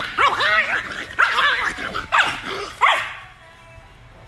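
A chihuahua yowling in short, high barks, about five calls that rise and fall in pitch over the first three seconds, then quieter.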